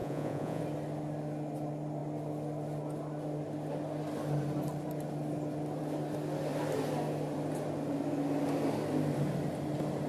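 Sewing machine running with a steady electric motor hum while it stitches denim, a little louder and rougher around the middle.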